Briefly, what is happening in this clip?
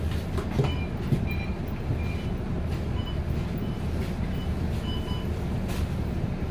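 Inside an MAN NG363F articulated bus with a Voith DIWA D864.5 automatic gearbox: a steady drone from the diesel drivetrain and road noise while the bus is under way. Scattered cabin rattles and knocks come through.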